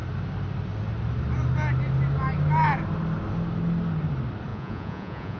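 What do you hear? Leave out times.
Motor vehicles in a parking lot.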